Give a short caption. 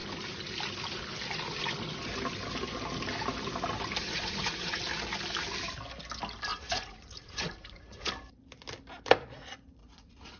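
Kitchen tap running and water splashing in a stainless steel sink as a cabbage and perilla leaves are washed by hand in a bowl of water.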